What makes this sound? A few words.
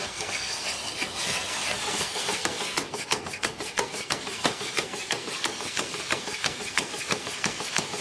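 power hammer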